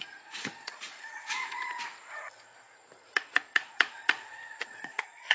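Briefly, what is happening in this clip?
Chickens clucking and calling, with short bird-like chirps, over a steady high hiss.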